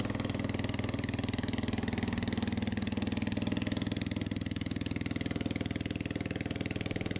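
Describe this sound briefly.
Small boat engine running steadily: a low, even hum with a fast regular pulse.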